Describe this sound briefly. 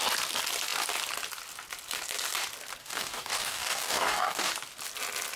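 Plastic shipping mailer being torn open and crinkled by hand, irregular crinkling and rustling with a few brief lulls.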